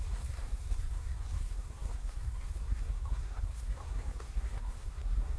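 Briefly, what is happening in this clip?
Small stream flowing, with many small plinks of moving water.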